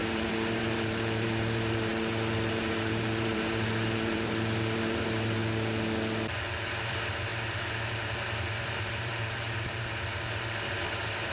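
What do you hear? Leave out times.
Searey light amphibian's engine and propeller droning steadily in flight, with wind rush.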